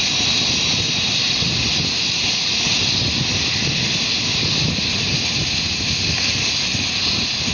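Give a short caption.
The twin model jet turbines of a Skymaster A-10 running with a steady high whine over a rushing roar.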